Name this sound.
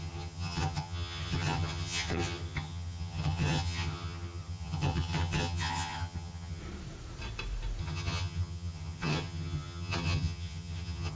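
chisel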